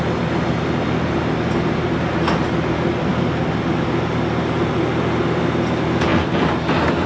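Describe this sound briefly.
Commercial prep table's refrigeration condensing unit running steadily (hermetic compressor and condenser fan), a constant mechanical hum with a few light clicks, as the system runs on a fresh refrigerant charge.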